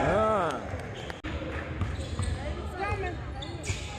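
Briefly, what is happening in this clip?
Live indoor basketball play on a hardwood court: the ball bouncing, quick footfalls and short squeaks from sneakers, with players' voices calling out.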